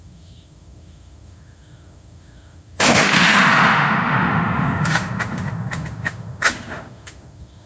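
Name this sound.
rifle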